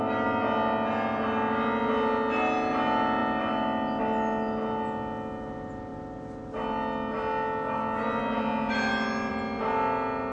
Carillon in Berlin, near Tiergarten. One of the biggest of its kind in the world. And quite impressive when repertoire like this is being played.
(zvirecihudba.cz)
Berlin, Germany, 31 August 2013